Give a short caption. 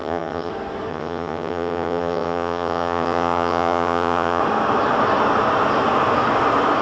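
A tram passing on street track.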